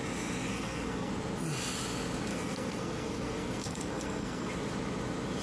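Steady low background hum, with a few faint light clicks and taps from small objects being handled.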